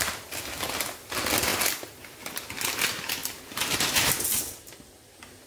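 Plastic packet of dry pearl millet noodles crinkling as it is handled, in irregular bursts that die away about four and a half seconds in.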